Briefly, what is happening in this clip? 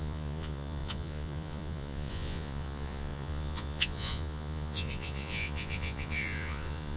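Small splashes and water sloshing around a flathead catfish held in the river at the boat's side, over a steady low rumble.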